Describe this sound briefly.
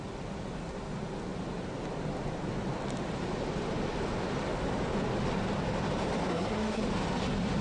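Two steam locomotives double-heading a passenger train, LMS Black Five 4-6-0 No. 45231 leading BR Britannia Pacific No. 70000, growing louder as they approach and run past at speed.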